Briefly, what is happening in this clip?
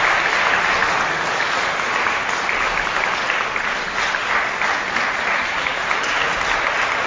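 Audience applauding.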